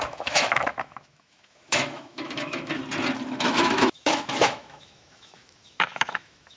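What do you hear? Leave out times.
Fieldstones clattering against each other and against the steel tray of a wheelbarrow, in repeated loud bursts with single knocks between, as stones are loaded into the barrow and tipped out.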